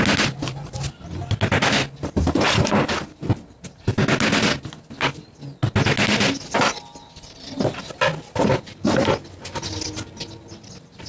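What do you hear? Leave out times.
Claw hammer driving small nails into a plywood panel: sharp strikes in quick runs, with short pauses between them.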